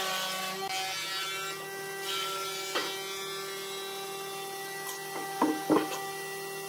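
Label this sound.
circular saw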